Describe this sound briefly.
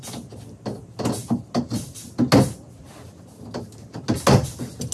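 Wooden bed slats being handled and fitted into the bed frame's slat holders: scattered clicks, knocks and rubbing.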